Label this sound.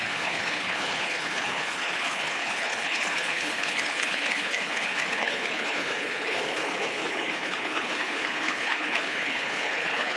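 model train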